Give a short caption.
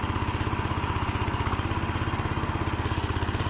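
Motor Sich walk-behind tractor's petrol engine running steadily as the machine travels in fourth gear under light load.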